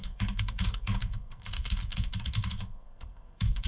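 Typing on a computer keyboard: a run of quick, irregular keystrokes, a brief pause, then a louder key press near the end.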